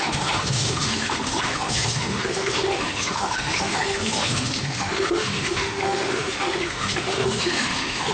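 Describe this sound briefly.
Bathroom sink mixer tap running into the basin, with water splashing as it is scooped up in cupped hands and rinsed over the face.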